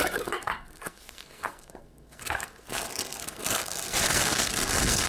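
Hard-anodized aluminium cookset pots and bowls knocking and clinking against each other as they are handled. About three and a half seconds in, this gives way to a louder stretch of cloth rustling as a piece is wrapped to keep it from scratching.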